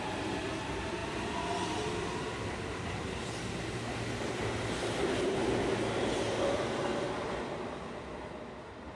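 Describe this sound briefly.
Keihan 10000 series seven-car electric train pulling out of the station and accelerating past: the traction motors' whine climbs in pitch while wheel and rail noise builds, with brief high wheel squeals.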